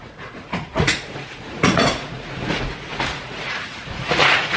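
A large sheet of old, flexible sheet flooring being lifted and folded over by hand, rustling and crackling, with sharper crackles about a second in, around two seconds in, and near the end.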